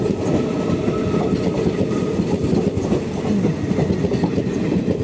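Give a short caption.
Passenger express coaches rolling past at speed close by: a steady loud rumble with the wheels clattering over rail joints.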